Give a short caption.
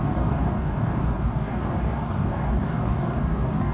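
Steady cabin noise of a Boeing 777-300ER in cruise: the even, low rush of airflow and its GE90-115B engines heard from inside the cabin.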